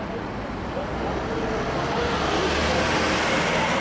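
A car passing on a nearby road: its tyre and engine noise swells to a peak about three seconds in and then starts to fade.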